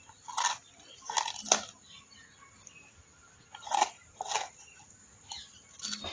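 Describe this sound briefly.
German Shepherd biting and chewing raw sugarcane stalks.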